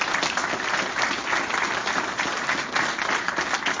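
A crowd applauding: many hands clapping in a steady, dense patter.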